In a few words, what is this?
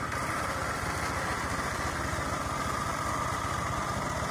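hand tractor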